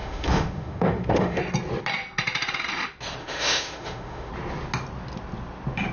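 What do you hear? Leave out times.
Kitchenware handling: clinks and soft knocks of a wooden spoon scooping thick Greek yogurt from a glass jar into a ceramic bowl, with the jar's metal lid handled and set down.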